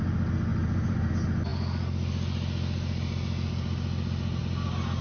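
The welding rig's engine runs steadily. About one and a half seconds in, a die grinder with a carbide burr bit starts grinding steel, gouging out the old weld on the excavator's H-link.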